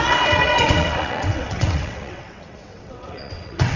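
A volleyball bounced on a hardwood gym floor in a series of thumps about twice a second, with voices and shoe squeaks echoing in the hall. This is followed by a quieter moment and one sharp smack of a hand on the ball just before the end, as a serve is struck.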